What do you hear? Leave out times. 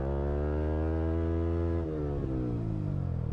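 Yamaha R15 M's single-cylinder engine, fitted with an aftermarket exhaust, accelerating through the gears while riding.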